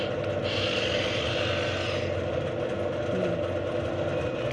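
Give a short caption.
Remote-control toy car driving on a concrete floor: its small electric motor whirs and the wheels scrape in several bursts, over a steady hum.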